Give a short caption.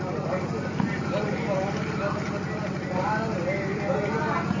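Voices of players and spectators calling and talking around a volleyball court, over a steady low hum.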